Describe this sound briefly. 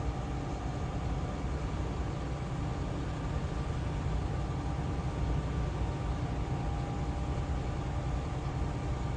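Steady cab noise of a Freightliner semi-truck cruising at highway speed: a low, even drone of diesel engine and road noise, with a faint steady whine above it.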